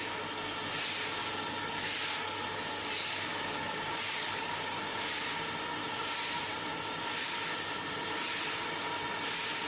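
Industrial meat slicing and shingling line running: a steady machine noise with a few constant tones, and a high hiss that swells and fades in an even rhythm about one and a half times a second.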